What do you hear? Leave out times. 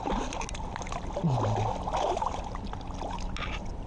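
Water splashing and sloshing as a hooked smallmouth bass thrashes at the surface of shallow river water, in irregular bursts of splashes over the running water.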